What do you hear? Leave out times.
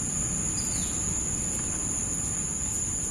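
Steady high-pitched drone of insects.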